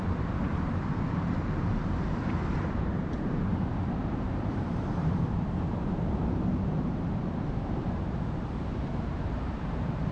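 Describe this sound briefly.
Steady rumble of road traffic on the bridge deck overhead, with no single vehicle standing out.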